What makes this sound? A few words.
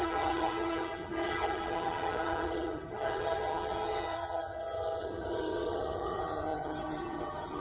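train horn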